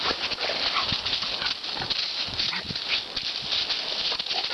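Dry fallen leaves crackling and rustling under dogs running and scuffling through them and under walking feet, with a few short, low dog sounds mixed in.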